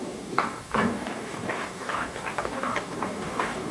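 Candlepins clattering at the end of the lane as the ball and falling wood hit them: a sharp knock about half a second in and another at about a second, then a run of lighter clicks and rattles as pins settle.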